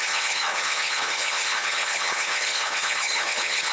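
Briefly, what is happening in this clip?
Starter motor cranking a Mitsubishi 4D56U 2.5-litre turbo-diesel with its injectors removed, turning over steadily and rhythmically without firing, during a compression test on one cylinder.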